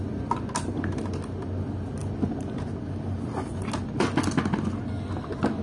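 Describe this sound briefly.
Plastic clicks from a Samsung NP300E4X laptop keyboard as it is pressed down by hand to seat it in the case, keys clicking under the fingers. The clicks come irregularly.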